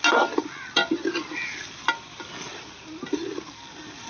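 Metal ladle stirring chicken and spices frying in a large metal pot. The ladle strikes the side of the pot in three ringing clanks in the first couple of seconds, over a faint sizzle.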